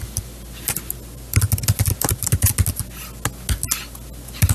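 Typing on a computer keyboard: irregular runs of quick key clicks with brief pauses between them.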